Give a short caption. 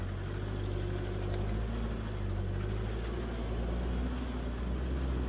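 Toyota Land Cruiser Prado 150 series driving slowly up a rough dirt track: a steady low engine drone under tyre and track noise.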